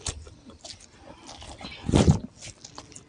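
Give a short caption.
Close-up eating sounds: a hand mixing rice and egg curry on a banana leaf and mouthfuls being chewed, heard as irregular sharp clicks and wet mouth noises.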